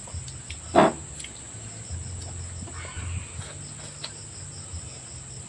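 Crickets trilling steadily on one high note, with a single short, loud sound a little over half a second in.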